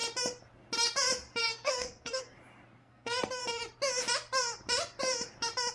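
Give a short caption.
A dog chewing a plush chicken squeaky toy, working the squeaker over and over.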